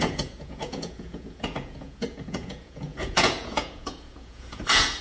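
Clicks and knocks of a blender's plastic jar and lid being fitted and seated on the base, with a sharp knock about five seconds in, the loudest of them. The blender motor is not running.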